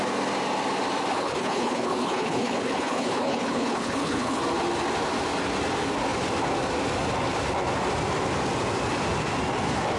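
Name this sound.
electric train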